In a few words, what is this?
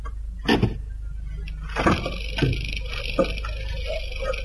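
car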